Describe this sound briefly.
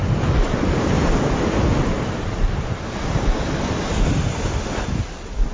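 Sea waves washing, with wind buffeting the microphone.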